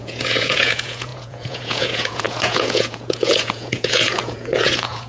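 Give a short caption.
Spatula scraping thick brownie batter out of a mixing bowl into a baking dish: irregular wet, sticky scrapes with a few sharp taps of the spatula against the bowl.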